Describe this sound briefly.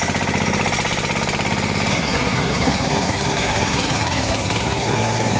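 Single-cylinder diesel engine of a two-wheel walking tractor pulling a loaded firewood trailer up a slope.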